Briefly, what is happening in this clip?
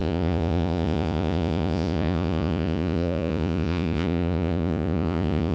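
Vintage racing motorcycle engines running loud.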